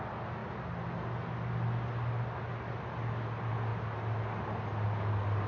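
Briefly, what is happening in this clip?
Steady road traffic noise.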